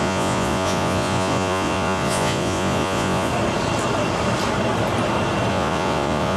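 Dried fish frying in shallow hot oil in a pan: a steady sizzle with a few sharp pops and crackles. The fish is fried through and crisp.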